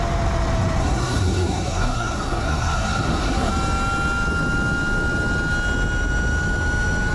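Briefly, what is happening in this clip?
Sur-Ron Light Bee electric dirt bike with an aftermarket eBMX motor under way at speed.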